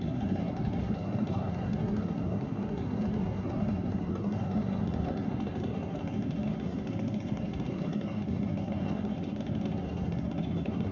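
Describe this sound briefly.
Gas-powered leaf blower's small two-stroke engine running steadily at constant high throttle, a loud unchanging drone with no let-up.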